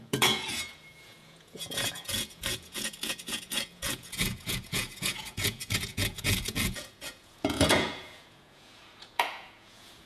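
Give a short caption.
Kitchen knife scraping the scales off a whole fish in a stainless-steel sink.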